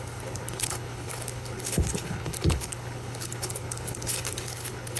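Metal snips cutting a dried, carded brown trout gill: a few sharp clicks as the blades close. Between the cuts comes a light crackling as the stiff, dry gill is bent and handled.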